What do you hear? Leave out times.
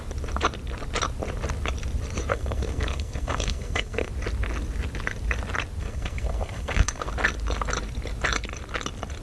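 Close-miked chewing and biting of a hot dog in a bun topped with mac and cheese, with many small, irregular mouth clicks.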